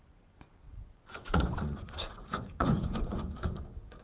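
Handling noise on an aluminium boat floor: a run of loud rustling, clattering knocks that starts about a second in, as a caught bass and a tape measure are moved about.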